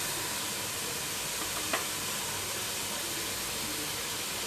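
Sliced capsicum, carrot and spring onion sizzling in oil in a pot, a steady frying hiss, with one light click about two seconds in.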